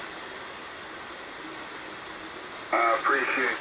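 Hiss and band noise from a ham radio receiver tuned to 40 m lower sideband in a pause between transmissions. About three seconds in, a man's voice cuts back in over the radio, thin and narrow-band like single-sideband speech.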